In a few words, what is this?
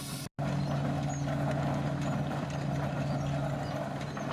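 threshing machine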